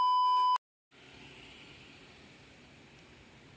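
TV colour-bars test tone: a single loud, steady beep lasting under a second that cuts off abruptly. After a brief silence, steady street noise with traffic follows.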